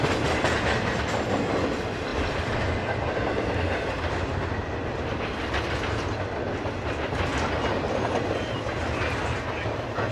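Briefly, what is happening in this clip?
Double-stack intermodal well cars of a freight train rolling past, steel wheels clicking over rail joints over a steady rumble.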